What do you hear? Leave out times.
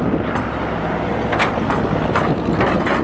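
Sumitomo hydraulic excavator's diesel engine running steadily under load as the bucket digs a ditch.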